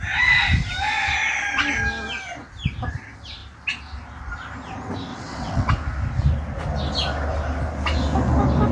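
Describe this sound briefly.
Domestic hens clucking and calling on and off, with many short clicks in between.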